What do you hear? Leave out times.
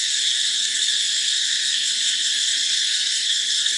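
A steady, high-pitched hiss that holds the same level and pitch throughout, with no rhythm or breaks.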